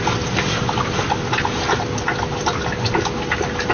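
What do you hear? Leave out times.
Fishing reel being worked while a hooked fish is fought.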